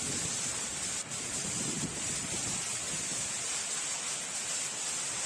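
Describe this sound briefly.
Heavy rain pouring down in strong wind that thrashes coconut palms, a steady loud hiss.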